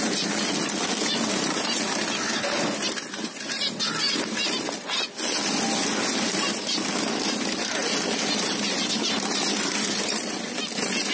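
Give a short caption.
A flock of zebra finches in an aviary chattering continuously, many short calls overlapping, with wings fluttering as birds fly about.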